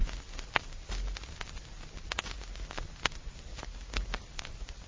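Stylus set down on a spinning 7-inch vinyl single, with a loud click right at the start, then the lead-in groove's surface noise: scattered crackles and pops over a low rumble.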